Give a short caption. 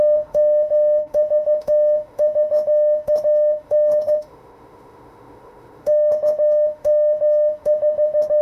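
Icom IC-7300's CW sidetone: a steady tone of about 600 Hz keyed on and off in Morse dits and dahs from a Begali Expedition iambic paddle, with soft clicks on each element. It comes as two runs of sending.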